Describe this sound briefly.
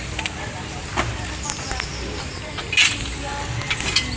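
Irregular light clicks and knocks of the white tubes of a clothes-rack frame being fitted together by hand, over a steady low hum.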